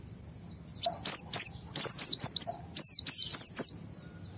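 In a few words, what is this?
white-eye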